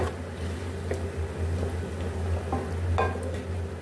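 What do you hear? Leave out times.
Wooden spatula stirring chicken and peas in a metal pan, knocking and scraping against the pan at irregular moments, about ten sharp knocks in all, over a light sizzle of frying oil and a steady low hum.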